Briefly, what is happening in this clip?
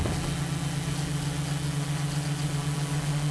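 Tarot 680 Pro hexacopter's electric motors and propellers humming steadily, heard from a camera on board the drone.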